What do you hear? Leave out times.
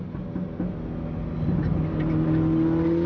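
Mitsubishi Lancer Evolution VIII's turbocharged four-cylinder engine pulling hard through the gears, heard from inside the cabin. Its pitch climbs in repeated runs, each cut off sharply by a gear change, with steadier stretches between.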